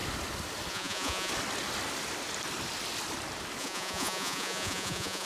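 Strong storm wind buffeting the microphone over steady surf breaking on the shore, with a brief click right at the start.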